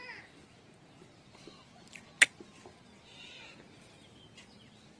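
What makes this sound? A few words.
farm animals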